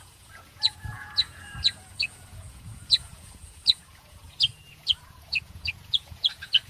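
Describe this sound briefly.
Black-headed bulbul (kutilang sutra) singing.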